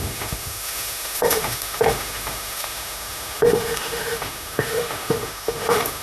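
Browned lamb mince sizzling as it is scraped out of a hot frying pan into a saucepan, with a handful of sharp knocks and scrapes of the utensil against the pan.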